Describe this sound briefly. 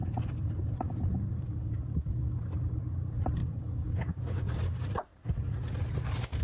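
Cloth rubbing and polishing a knurled brass screwdriver handle: soft scratchy rubbing that comes and goes, with scattered small clicks and taps of the brass pieces.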